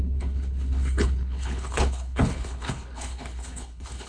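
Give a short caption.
Iridescent vinyl and cork panels of a bag being handled, smoothed and pressed together by hand, with scattered rustles and light knocks.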